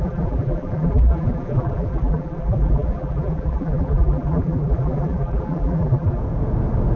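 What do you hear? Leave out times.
Steady low rumble of tyre and road noise from a car driving at highway speed, heard from inside the cabin.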